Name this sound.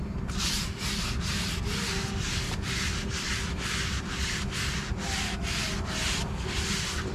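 paper towel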